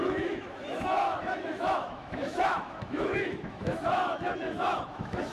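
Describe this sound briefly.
A large crowd shouting together in many voices. The sound swells and falls in a steady beat, like a chant.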